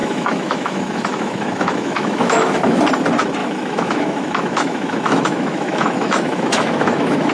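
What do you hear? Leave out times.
Mahindra Bolero pickup driving over a rough, stony dirt track, heard from inside the cab: steady engine and road noise with frequent sharp knocks and rattles as the body jolts over ruts and stones.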